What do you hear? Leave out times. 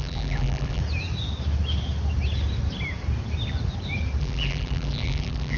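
Many small birds chirping in short, quick calls, over a steady low rumble of outdoor background noise.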